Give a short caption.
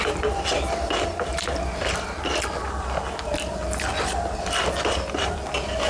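Close-up eating sounds: chewing with wet mouth clicks, and fingers squishing rice and fish curry together and scraping across a metal plate. It comes as a string of small, sharp, irregular clicks over a low steady hum.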